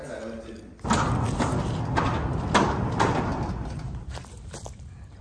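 A run of dull thuds and knocks over a low rumbling noise in a large, echoing room. It starts suddenly about half a second in and fades out toward the end.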